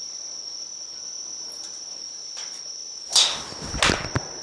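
A golf iron swung and striking a ball off a practice mat: a whoosh a little after three seconds, then a sharp crack at impact about four seconds in, followed by a smaller click. Insects trill steadily on one high tone throughout.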